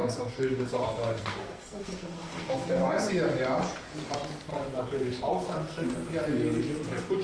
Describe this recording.
guided tour through sooneck castle (3), visitors on the spiral stairs to the first floor, different rooms, guide continues the tour, the city, the country & me: october 17, 2010